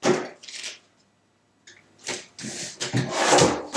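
Tape being pulled off the roll in rasping peels and pressed onto the cardboard frames of air filters. One short peel at the start, a pause, then a longer stretch of peeling and rustling from about two seconds in.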